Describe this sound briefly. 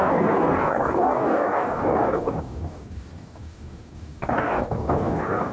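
Toyota Hilux pickup tumbling over and over at about 80 km/h during a rollover test.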